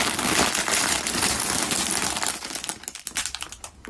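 Clear plastic bags of yarn crinkling and rustling as a hand digs among them in a storage box and lifts one out. The crackling is busiest for about the first three seconds, then thins out.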